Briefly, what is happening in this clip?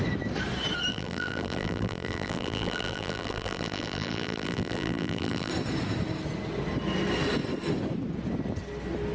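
Steel-wheeled passenger cars rolling past close by at low speed, a steady rumble of wheels on rail with rail-joint clatter and short high wheel squeals on the curve.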